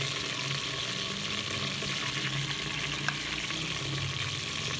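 Sliced red onion frying in hot oil in an aluminium pressure cooker: a steady sizzle, over a low hum.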